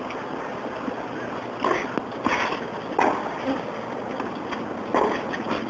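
Tennis rally: a tennis ball struck by rackets and bouncing on the court, heard as a series of sharp pops at irregular intervals, about six in all, the loudest about three seconds in.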